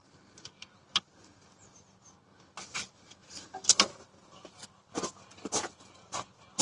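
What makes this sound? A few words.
clicks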